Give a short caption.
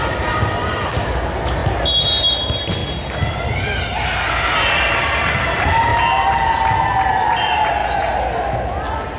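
Busy gymnasium during volleyball play: scattered ball hits and bounces on the hardwood floor and voices calling out, echoing in the large hall over a steady low rumble.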